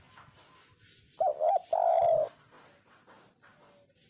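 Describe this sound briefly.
Spotted dove cooing its three-note "kuk 3" call.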